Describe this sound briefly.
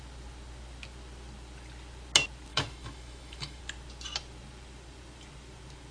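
Metal ladle clinking against a metal cooking pot and a ceramic bowl as stew is ladled out.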